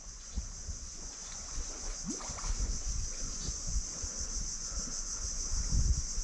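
A steady, high-pitched insect chorus, with irregular low rumbling and thuds underneath.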